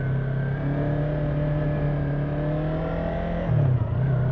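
Yamaha YZF-R3's 321 cc parallel-twin engine pulling as the bike accelerates, its note climbing slowly. The note dips briefly and picks up again about four seconds in, at a gear change.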